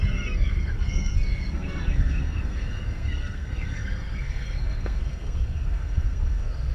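A flock of birds calling: many short arching calls overlap over the first half and thin out after, under a steady low rumble.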